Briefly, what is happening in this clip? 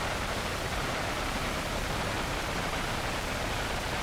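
English Electric Lightning's Rolls-Royce Avon turbojets running at high power with reheat lit: loud, steady jet noise.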